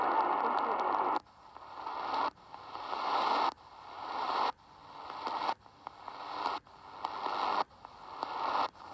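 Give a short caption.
XHDATA D-808 portable radio tuning across the medium-wave band.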